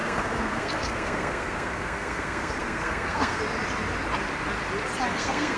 Schönleinstraße, Berlin, Deutschland - Soundwalk Schönleinstrasse
Soundwalk: Along Schönleinstrasse until Urbanstrasse
Friday afternoon, sunny (0° - 3° degree)
Entlang der Schönleinstrasse bis Urbanstrasse
Freitag Nachmittag, sonnig (0° - 3° Grad)
Recorder / Aufnahmegerät: Zoom H2n
Mikrophones: Soundman OKM II Klassik solo